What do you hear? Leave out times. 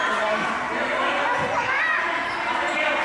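A basketball bouncing on the court floor a few times, amid the voices and shouts of spectators echoing under a covered court's roof.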